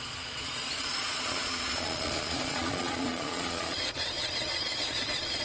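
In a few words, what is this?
drill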